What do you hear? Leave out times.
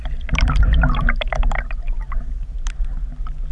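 River water sloshing and splashing against an action camera mounted at the waterline of an inflatable raft, with a steady low rumble and many sharp knocks and thumps throughout.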